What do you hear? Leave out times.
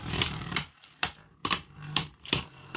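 Two spinning Beyblade Burst tops clashing in a plastic stadium.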